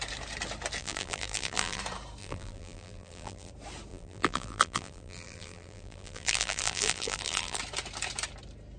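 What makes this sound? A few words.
clicking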